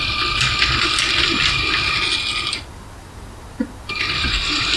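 LEGO Powered Up train motor whining steadily as a toy train runs along plastic track, with a few sharp clicks. The whine stops about three seconds in and starts again about a second later as a train moves off once more.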